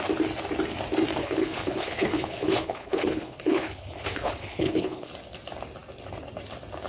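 Thick coconut-milk-and-cream mixture bubbling in a non-stick kadhai as a silicone spatula stirs and scrapes it: soft, irregular plops and strokes that grow fainter in the second half. The mixture is still wet with milk and cream and is being cooked down to thicken.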